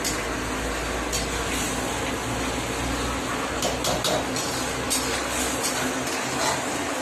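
Metal spatula scraping and knocking against a steel kadai while chicken masala is stirred, with a quick cluster of sharp knocks about four seconds in, over a steady background hiss.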